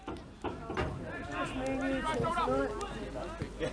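Footballers and spectators calling out across an open pitch, including one longer held shout in the middle, with one sharp knock about a second in.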